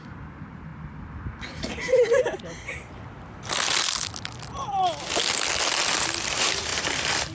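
Dry fallen leaf crunching under a sneaker on asphalt: one sharp crunch about three and a half seconds in, then a longer crackling crunch lasting a couple of seconds.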